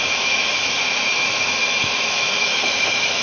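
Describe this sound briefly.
A motor runs steadily with a whooshing rush and a constant high whine, without changing throughout.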